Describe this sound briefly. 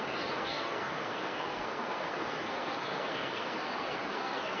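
Steady rush of flowing water, like a stream or waterfall, with small birds chirping now and then.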